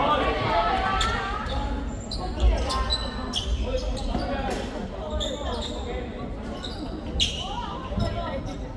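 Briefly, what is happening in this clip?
Basketball game in a large, echoing sports hall: the ball bouncing on the wooden court in repeated knocks, with voices of players and spectators.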